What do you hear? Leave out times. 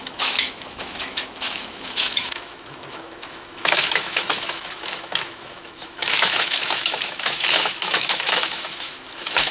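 Dry leaves crunching and twigs snapping underfoot and among branches, as people move through a wood.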